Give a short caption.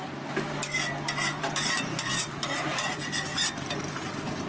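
Metal spatula scraping and clacking on a hot griddle while egg fries.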